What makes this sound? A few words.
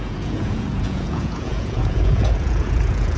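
road traffic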